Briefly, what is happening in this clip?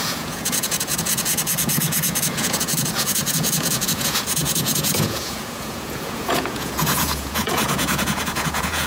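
Pencil crayon scratching across sketchbook paper in quick, close strokes.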